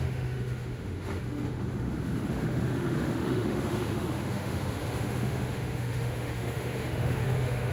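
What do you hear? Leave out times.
Water rushing and churning along the concrete channel of a river raft ride, over a steady low hum.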